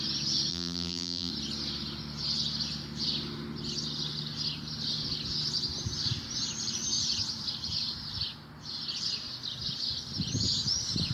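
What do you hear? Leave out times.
Small birds chirping continuously in a dense chorus.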